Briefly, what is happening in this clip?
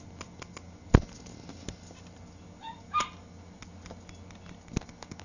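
Scattered clicks, taps and knocks of toys being handled against a small toy house.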